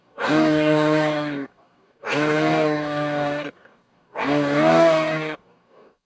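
Moose calling: three drawn-out calls of steady pitch, each about a second and a quarter long and about a second apart, after the tail end of an earlier call at the very start.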